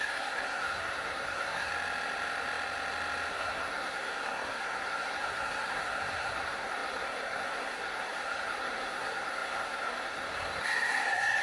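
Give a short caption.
The motor of the RC model pilot boat Pilot 24, heard from on board, running with a steady whine that wavers in pitch.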